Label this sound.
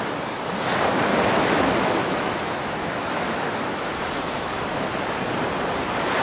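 sea waves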